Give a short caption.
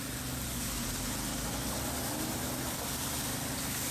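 Takoyaki batter sizzling in a steady hiss as it is dispensed into the hot takoyaki griddle, over a steady low hum.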